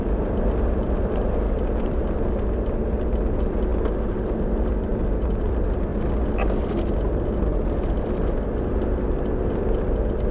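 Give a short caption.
Steady engine and tyre noise of a vehicle driving along a paved highway, with a few light ticks.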